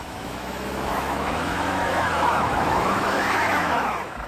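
Volkswagen Tiguan crossover's engine revving hard under load on a steep snow climb, its pitch rising and falling twice before the revs drop near the end.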